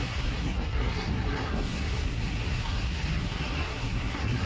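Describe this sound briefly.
Wind buffeting the microphone of an action camera on a mountain bike riding down a dirt flow trail. Tyres rumble over the ground, with scattered clicks and knocks from the bike rattling over bumps.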